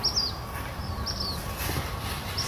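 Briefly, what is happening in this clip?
A small bird calling in the trees.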